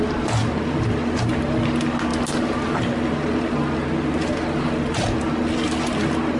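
Black butter slime, white slime with black Daiso soft clay being kneaded in, squelching and stretching under the fingers, with a few sharp sticky pops and crackles, the loudest about a second and one and a half seconds in. A steady low hum lies underneath.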